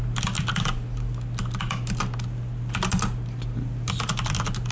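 Typing on a computer keyboard: short runs of quick keystrokes with pauses between them, over a steady low hum.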